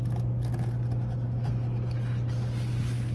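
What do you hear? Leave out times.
Utility knife blade slicing and scraping through leather in short, irregular strokes over a steady low hum.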